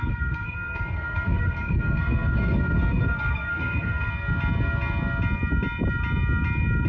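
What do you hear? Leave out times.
Grade-crossing bell ringing steadily over the low rumble of a passing train on the rails.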